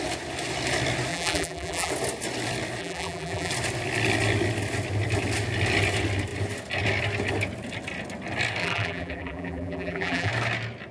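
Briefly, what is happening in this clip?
Small portable cement mixer turning a batch of concrete, with gravel and wet mix churning and rattling against the steel drum in a continuous gritty scrape.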